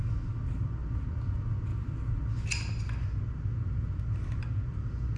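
A steady low rumble throughout, with a sharp metallic click about two and a half seconds in and a few faint ticks later as an adjustable wrench is handled and set onto a brass shower valve body.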